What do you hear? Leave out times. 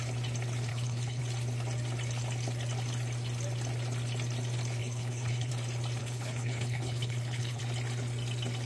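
Electrolux LAI17 17 kg top-load washing machine filling its drum with water over a load of towels: a steady rush of incoming water with a steady low hum underneath.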